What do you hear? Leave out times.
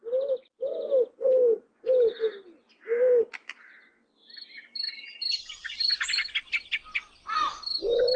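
Wild birds calling.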